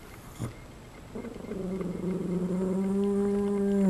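One long, drawn-out animal call, most likely a household pet, beginning after about a second, holding one steady low pitch and growing louder toward the end.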